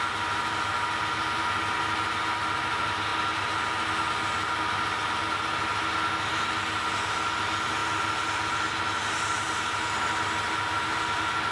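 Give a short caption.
3-inch scale Allchin traction engine running under steam, a loud steady hiss.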